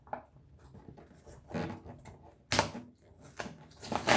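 Cardboard toy-train-set box handled close to the microphone: scattered rustles and taps, with a sharp knock just under three seconds in and a louder scraping rustle near the end.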